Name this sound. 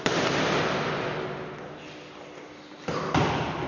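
punches on mitts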